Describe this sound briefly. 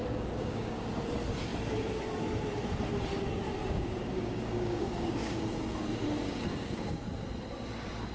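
Joban Line local electric train running past with wheel and rail noise.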